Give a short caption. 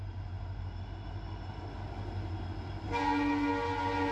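Diesel freight locomotive approaching with a low engine rumble that grows louder.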